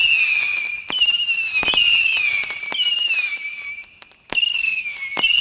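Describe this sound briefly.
A Phatboy 'Devil's Playground' fireworks cake firing shot after shot of whistling effects, each whistle falling in pitch, with sharp cracks among them.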